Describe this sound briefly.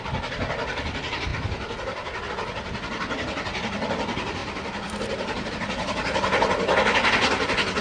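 Steam locomotive hauling a train of coaches, growing steadily louder as it draws near and passes, with the clatter of wheels over rail joints.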